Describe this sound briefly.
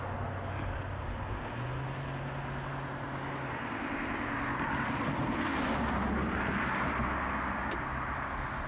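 Road traffic passing close by.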